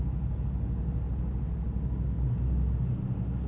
Grey seal cruise ... Longstone Island ... commentary ... background noise ... lavalier mics clipped to baseball cap ...
UK, 6 November 2018